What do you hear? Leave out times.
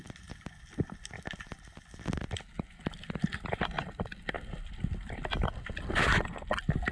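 Underwater sound through an action camera's waterproof housing: low rushes of water moving against the housing.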